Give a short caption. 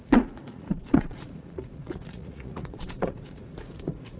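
Footsteps on stone.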